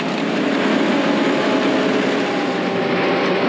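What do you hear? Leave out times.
New Holland T5.120 tractor's diesel engine running steadily while it pulls a manure spreader across a field.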